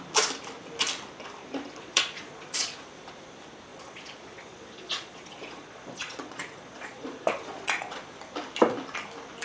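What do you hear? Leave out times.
Close-miked eating sounds: wet smacks, sucking and chewing as chicken in ogbono and okra soup is eaten by hand. They come as a run of sharp, irregular clicks, some much louder than others.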